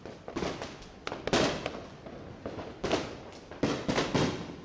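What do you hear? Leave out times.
Fireworks exploding in a continuous irregular barrage, each bang trailing off with an echo.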